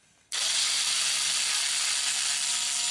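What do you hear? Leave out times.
Small cordless electric screwdriver backing out circuit-board screws in a laser printer.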